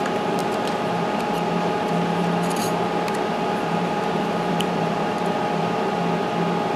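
Steady machine hum, a fan-like drone carrying a few constant tones, with a few faint ticks.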